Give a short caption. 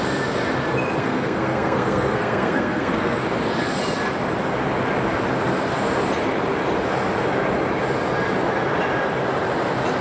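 Steady airport apron noise: a constant rushing rumble with a thin, high whine held steady over it.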